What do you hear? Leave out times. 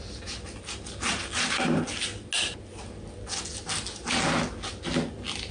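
Chef's knife cutting through a head of raw cabbage on a plastic cutting board: a series of crisp crunching cuts, some ending in a knock of the blade on the board.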